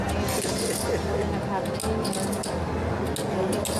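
Casino poker chips clicking against each other in a few separate sharp clicks as a player handles his stack, over a low murmur of voices.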